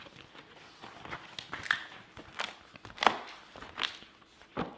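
A large sheet of stiff paper board being lifted and pulled apart along a fresh knife cut, giving a string of short crackles and taps.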